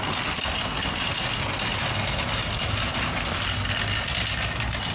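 Loaded wire shopping cart rolling across asphalt, its wheels and basket rattling steadily with many small clicks.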